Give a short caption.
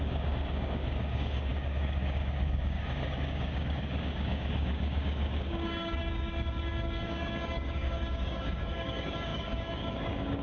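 Metre-gauge diesel freight locomotive approaching and passing close by, its engine running with a loud, deep, steady drone.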